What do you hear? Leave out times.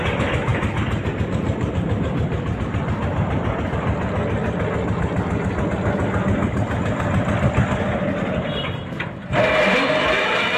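A borewell drilling rig's engine running steadily at speed, loud and continuous.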